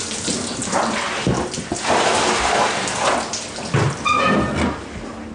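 Whey splashing and running off in several surges as fresh cheese is handled and pressed in the cheese vat.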